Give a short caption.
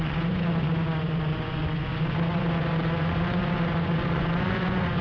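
Gaui 330X multicopter's electric motors and propellers buzzing steadily in flight, a low drone with higher tones that waver up and down as the motor speeds shift.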